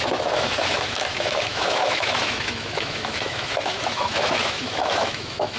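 Leaves and branches of a persimmon tree rustling, with many irregular sharp cracks and snaps, as a person moves through the foliage.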